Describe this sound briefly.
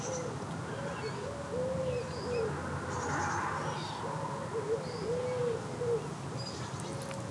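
Outdoor birdsong.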